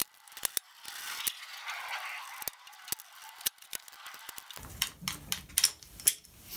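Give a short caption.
Light, irregular metallic clicks and clinks of a socket ratchet and loose steel parts as the gear shift linkage is unbolted and lifted off a Harley-Davidson Sportster engine.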